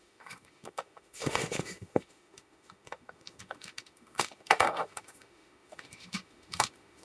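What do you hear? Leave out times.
Hard plastic toy parts clicking and knocking as they are handled and fitted together.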